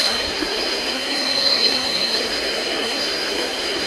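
A steady, high-pitched chorus of night insects, a continuous shrill drone, with a brief rustle near the start.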